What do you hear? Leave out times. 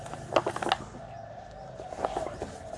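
Hands handling a clear plastic container and a cloth bag.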